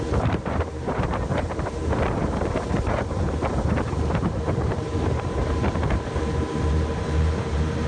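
Twin Tohatsu outboard motors running at cruising speed, a steady low drone, with wind on the microphone and water rushing past the hull.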